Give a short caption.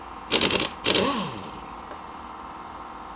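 Pneumatic impact wrench hammering in bursts.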